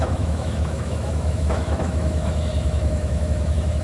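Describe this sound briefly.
Borewell drilling rig's engine and air compressor running steadily, with the hiss and splash of compressed air blowing water up out of the freshly drilled bore: the gushing water is the sign that the bore has struck water.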